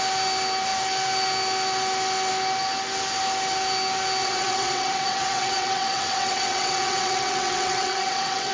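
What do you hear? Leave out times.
HVLP turbine sprayer (Titan CAPSpray) running steadily: a constant whine over rushing air as shellac-based primer is sprayed through the gun. A lower hum within it wavers on and off.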